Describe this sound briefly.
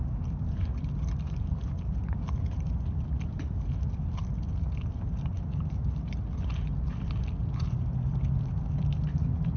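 A dog chewing and gnawing on a slab of raw pork ribs.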